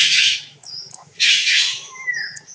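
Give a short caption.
Wild animal calls.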